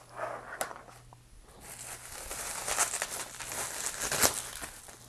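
Plastic packaging crinkling and rustling as it is handled and pulled apart to get the next boxed diecast car out of the shipping box. There are a few light clicks early on, then a denser crackling run through the middle.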